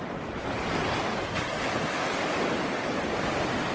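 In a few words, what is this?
surf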